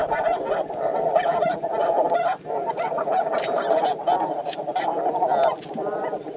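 Snow geese calling, many at once: a continuous, overlapping clamor of honks.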